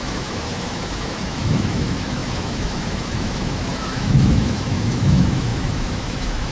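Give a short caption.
Heavy rain falling in a steady hiss, with thunder rumbling in several low swells that rise and fade.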